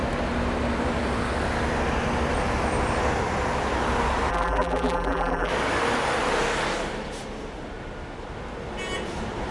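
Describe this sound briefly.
City street traffic at a busy intersection: the steady noise of buses, trucks and cars running and passing.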